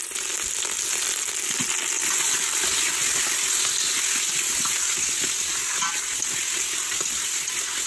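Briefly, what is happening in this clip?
Pork short ribs and scallions sizzling in hot oil in a stainless steel pot.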